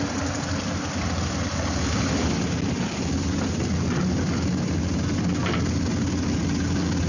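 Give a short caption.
Heavy diesel engines running steadily.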